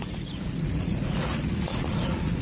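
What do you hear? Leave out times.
Gloved hands scraping and pulling at soil and roots while digging out a lantana stump, with rustling of dry stems and a couple of sharp knocks.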